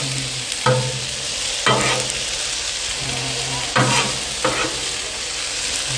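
Metal spatulas knocking and scraping on the steel top of a Blackstone griddle as shredded hash browns are flipped and mixed, about five sharp clanks roughly a second apart. Underneath is a steady sizzle of the potatoes frying.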